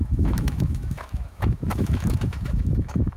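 Domestic pigeons cooing close by, with scattered clicks and knocks throughout.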